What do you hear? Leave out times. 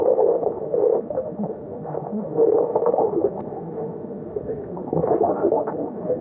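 Muffled underwater sound of a shallow river stream, heard with the microphone below the surface.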